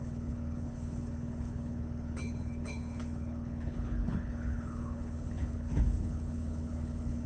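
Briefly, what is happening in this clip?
Kintetsu express train running, heard from inside the car: a steady low rumble with a constant hum.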